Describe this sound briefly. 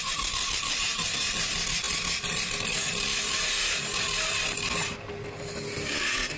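Lathe chisel cutting into a spinning block of raw mahogany, a rasping scrape as shavings peel off.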